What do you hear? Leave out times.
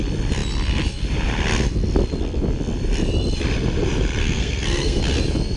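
Align T-Rex 550 electric radio-controlled helicopter flying over a field, its rotor and motor sound running over a loud low rumble.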